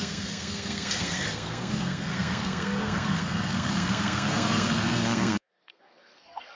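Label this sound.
dirt bike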